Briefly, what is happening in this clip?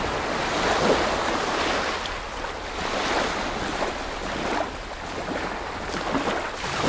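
Sea waves washing onto the shore.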